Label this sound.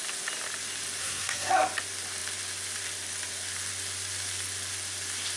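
frying food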